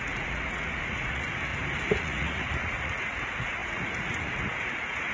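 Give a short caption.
Steady rain falling on surfaces.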